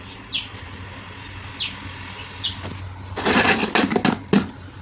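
Rustling and clattering of crisp fried dough biscuits being picked up by hand from a steel bowl, a loud burst with sharp clicks lasting about a second from about three and a half seconds in. Before it come three short, falling bird chirps over a faint steady hum.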